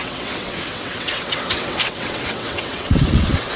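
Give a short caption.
Hose spray nozzle hissing as a fine jet of water sprays and spatters across orchid leaves, washing scale insects off, with a few low bumps from the nozzle being handled.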